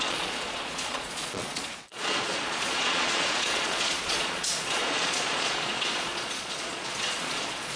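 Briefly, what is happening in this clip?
Heavy thunderstorm downpour: a dense, steady hiss of rain with close drops tapping and splashing on surfaces.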